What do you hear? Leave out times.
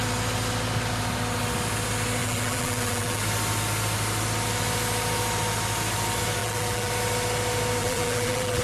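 Caterpillar M315D wheeled excavator's diesel engine running at a steady speed while the boom and bucket are worked.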